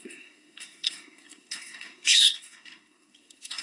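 A lovebird gives one short, sharp, high-pitched squawk about two seconds in, during a squabble at the food bowl. A few faint clicks come before it.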